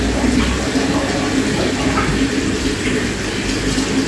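Steady rush of water circulating in a large aquarium, pushed by its pump.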